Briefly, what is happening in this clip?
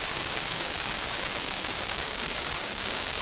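Steady, loud hiss like static or white noise, even throughout and strongest in the high end, with nothing else heard over it.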